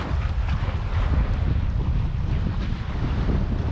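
Wind buffeting the camera's microphone: a loud, uneven low rumble that keeps on, on a windy day over choppy water.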